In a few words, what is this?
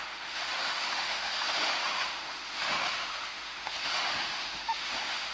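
waves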